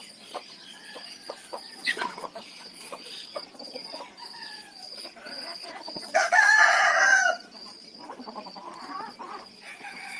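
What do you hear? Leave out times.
Domestic chickens clucking and calling.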